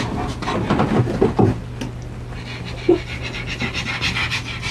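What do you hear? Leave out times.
A dog panting rapidly and steadily.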